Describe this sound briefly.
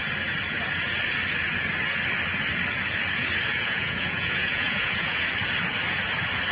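Eurocopter EC135 air-ambulance helicopter running on the ground.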